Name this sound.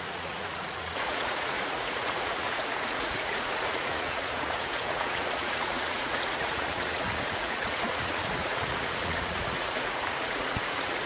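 stream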